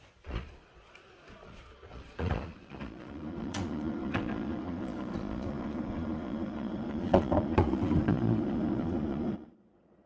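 A few knocks and clicks, then the Narwal T10 docking station washing the robot's mopping pads: a steady mechanical whir with scattered clicks, starting about two and a half seconds in and cutting off suddenly near the end.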